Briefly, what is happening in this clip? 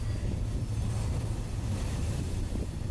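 Freight cars rolling past on a curve: a steady rumble of steel wheels on rail with clacking over the joints and some high-pitched wheel squeal.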